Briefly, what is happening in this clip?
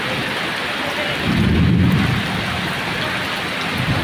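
Heavy rain pouring steadily onto a flooded street and standing water, a constant hiss.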